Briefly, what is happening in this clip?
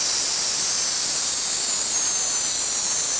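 A stadium crowd's mass release of long rocket balloons, all whistling and hissing as they deflate and shoot upward. A dense rush of high, downward-gliding whistles starts suddenly and slowly dies away as the balloons fall.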